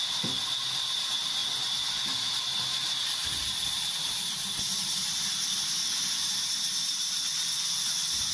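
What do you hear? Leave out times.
Large band saw cutting through a log: a steady high-pitched squeal from the blade over a hiss.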